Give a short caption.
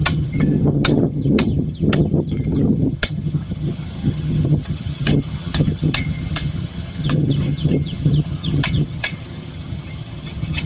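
A knife chopping and scraping at a green stalk, giving irregular sharp taps and clicks over a steady low rumble.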